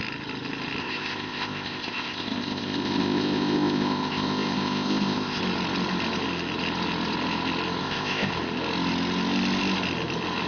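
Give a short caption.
Quad bike engine running as it is ridden, its pitch rising and falling with the throttle.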